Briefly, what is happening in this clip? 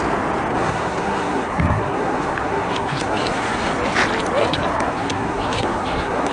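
A beaver gnawing and chewing bark off a twig.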